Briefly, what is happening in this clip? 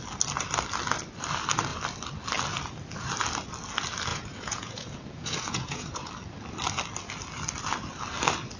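Hands squeezing and kneading a clear plastic star-shaped squishy filled with tiny foam beads.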